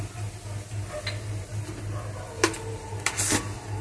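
Thick tomato-chilli masala paste cooking in a kadhai, with a few scattered pops and spits from the bubbling paste over a steady low hum.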